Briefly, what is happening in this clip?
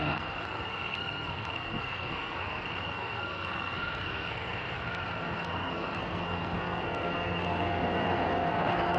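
Lockheed C-130J Hercules' four Rolls-Royce AE 2100 turboprops running at high power with a steady turbine whine. The sound grows louder as the plane takes off and comes low toward the listener.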